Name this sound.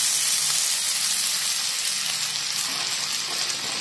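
frying pan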